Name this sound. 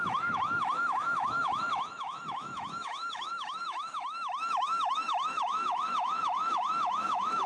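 siren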